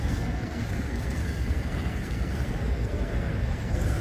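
Low, steady outdoor background rumble with no distinct events.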